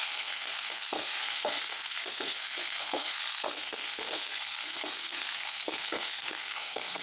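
Onions, curry leaves and green chillies sizzling in oil in a ceramic-coated kadai while a wooden spatula stirs and scrapes the pan in quick strokes, about twice a second. The ginger-garlic paste is frying off its raw smell before the tomato goes in.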